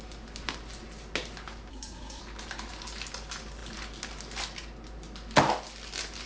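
Sunglasses and their hard case being handled: a few light clicks, then a sharper clack about five and a half seconds in, over a steady low hum.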